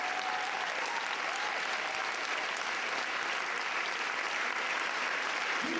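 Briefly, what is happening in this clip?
Crowd applause, steady and sustained, from a large audience and choir clapping.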